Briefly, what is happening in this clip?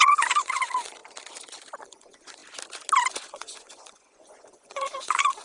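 Thin bamboo strips clicking and rustling as they are pushed into place by hand while weaving amakan bamboo matting.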